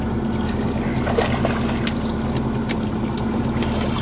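Boat's outboard motor idling steadily, with a few short splashes and clicks from a fish being hauled in on a handline alongside.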